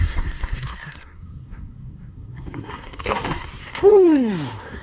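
A hooked fish splashing at the surface of shallow water as it is reeled in close. About four seconds in there is a sharp, loud splash, followed by a short sound sliding down in pitch.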